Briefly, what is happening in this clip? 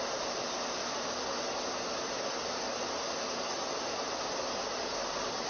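Steady rushing of airflow and engine noise heard inside an aircraft in flight, even and unchanging, with no distinct engine tone.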